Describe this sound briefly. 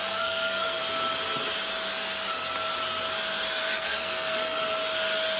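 Hitachi Karu Pack Stick PKV-BK3K cordless stick vacuum running in standard mode.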